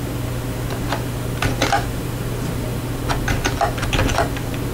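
A few faint computer keyboard keystrokes in two short clusters, over a steady low hum.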